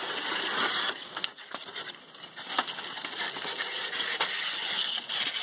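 Crunching and scraping over ice and snow as a dog sled's runners and boots move across the frozen river, with scattered sharp crackles.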